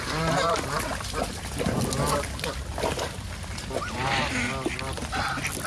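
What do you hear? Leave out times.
Geese honking on and off, several birds calling over one another, with duck calls mixed in.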